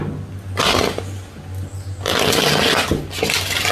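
A deck of tarot cards being shuffled by hand: a sharp knock at the start, a short rustle of cards a little under a second in, then a longer ruffle of cards a little past the middle.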